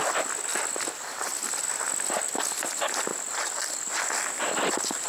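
Footsteps walking across mown grass, an irregular run of soft steps.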